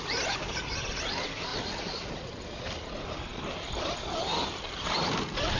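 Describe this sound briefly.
Brushless electric motor of a Traxxas X-Maxx RC monster truck (Hobbywing Max5 800KV system) whining up and down in pitch as the throttle is worked, driving across sand, with a few sharp knocks along the way.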